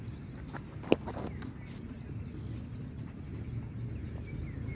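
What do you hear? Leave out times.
Wind rumbling on the microphone outdoors.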